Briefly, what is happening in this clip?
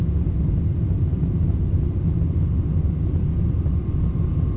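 Steady low rumble of a Boeing 747-400's four turbofan engines and airflow, heard inside the passenger cabin during the climb after takeoff.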